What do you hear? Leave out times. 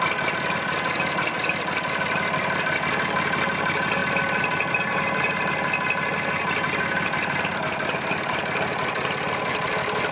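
Massey Ferguson 250 tractor's three-cylinder Perkins diesel engine idling steadily.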